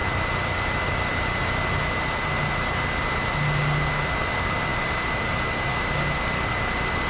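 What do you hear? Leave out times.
Steady hiss with a constant thin high whine, the self-noise of a low-quality recording setup.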